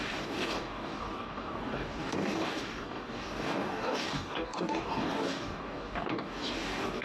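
Steel winch cable being pulled out by hand over a tow truck's wheel-lift, with a few sharp metal clanks and clicks scattered through. The tow truck runs steadily underneath.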